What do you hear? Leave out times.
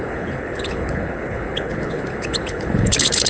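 European goldfinches feeding on a tray of sunflower and mixed seed: many small clicks and scratches from seeds being picked over and cracked.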